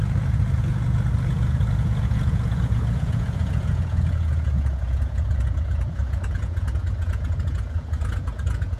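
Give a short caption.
Cessna 206 floatplane's piston engine and propeller idling as it taxis in on the water.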